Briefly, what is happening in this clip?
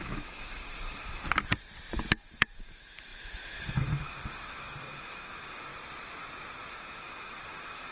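Steady rush of water from an artificial surf ride, its sheet wave pouring and churning over the ramp.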